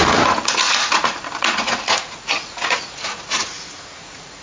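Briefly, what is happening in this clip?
Power drill driving a screw through sheets of plastic beehive foundation: handling clicks and knocks.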